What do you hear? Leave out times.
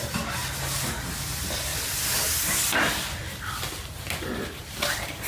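A toddler sliding down a wooden slide ramp.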